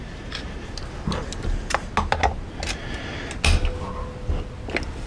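Scattered small metallic clicks and knocks as locking pliers are handled and clamped onto a bolt head on a chainsaw, with a sharp click about three and a half seconds in, the loudest of them.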